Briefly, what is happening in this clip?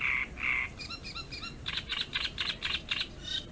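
Frogs calling faintly.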